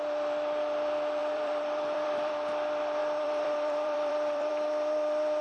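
Football commentator's drawn-out goal call: one long held "gooool" at a steady high pitch. Stadium crowd noise runs underneath.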